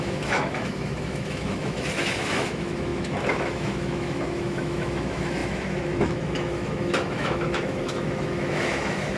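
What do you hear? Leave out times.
Hydraulic scrap metal baler running: a steady machine hum from its hydraulic power unit, with scattered metallic knocks.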